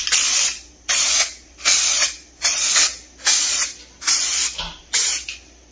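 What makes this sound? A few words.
aerosol spray can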